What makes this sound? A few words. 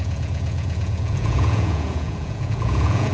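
car engine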